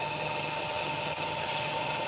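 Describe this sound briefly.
Steady electrical hum made of several constant tones.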